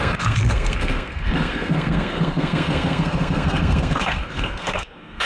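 Airsoft electric assault rifle firing on full auto: a fast, steady rattle of shots for a couple of seconds, followed near the end by a few sharp single clicks.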